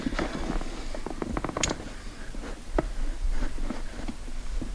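Rubber grommets being twisted and pushed into the holes of a hard plastic snowmobile tunnel bag base: scuffing and rubbing with scattered clicks and knocks, the sharpest about one and a half seconds in and another about a second later.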